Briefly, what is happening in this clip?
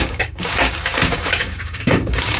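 Packaging being handled: plastic wrap on the speaker grilles crinkling, with scattered light clicks and knocks against cardboard.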